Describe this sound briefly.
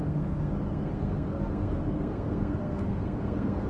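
Cabin running noise of a Hokuriku Shinkansen train at speed.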